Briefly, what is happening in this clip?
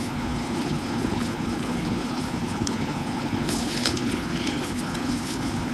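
Pen writing on paper: faint scratches and light taps of the tip as figures are written, over a steady low hum.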